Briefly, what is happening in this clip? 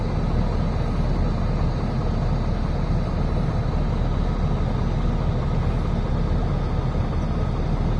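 KAMAZ 43118 6x6 fuel tanker's diesel engine running steadily while the truck pushes through deep snow.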